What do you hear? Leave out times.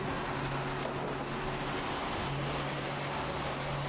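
Dump truck running with its hydraulic hoist raising the body, dirt sliding out through the open tailgate. A steady low hum runs under a dense rushing noise.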